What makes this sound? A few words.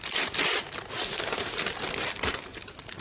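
wrapping paper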